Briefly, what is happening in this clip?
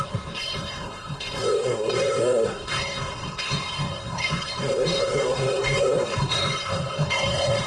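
Southern Railway 4501, a 2-8-2 Mikado steam locomotive, approaching under steam with a steady rhythm of exhaust beats that grows louder.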